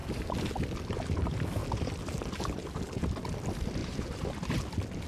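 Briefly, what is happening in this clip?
Steady bubbling, gurgling liquid with many small irregular pops.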